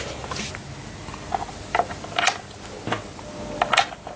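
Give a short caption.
Scattered light clicks and knocks of the plastic cleaner-head casing and parts of a Dyson DC25 vacuum being handled and fitted back together.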